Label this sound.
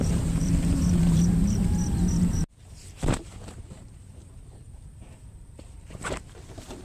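insects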